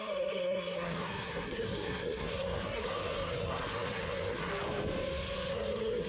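5-inch FPV quadcopter's brushless motors and propellers whining, the pitch dipping and rising again and again with the throttle as it banks and dives, over a rush of air noise.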